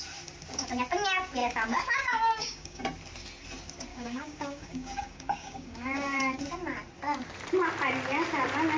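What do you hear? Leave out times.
Wooden spatula stirring and scraping scrambled eggs in a nonstick frying pan, with scattered knocks of the spatula against the pan.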